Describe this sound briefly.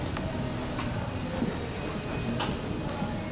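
Indoor riding-arena ambience: indistinct background voices over a steady low rumble, with a few light knocks.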